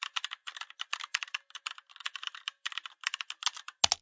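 Computer keyboard typing: a fast run of keystrokes with a couple of brief pauses, as a command is typed at a terminal.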